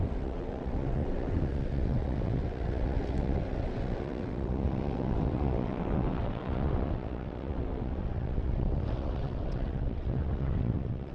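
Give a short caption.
Surf washing and breaking over a rocky shoreline, with wind buffeting the microphone.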